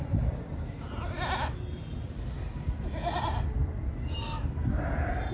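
Bantam goats bleating, about three short calls a couple of seconds apart.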